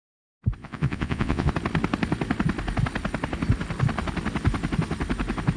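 A rapid, even chopping beat with a deep low end, starting suddenly just under half a second in and going on steadily.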